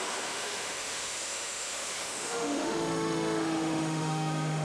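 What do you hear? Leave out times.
Saleen S7's twin-turbo V8 running hard on a chassis dyno, with a loud rushing hiss and a faint rising whistle over the engine.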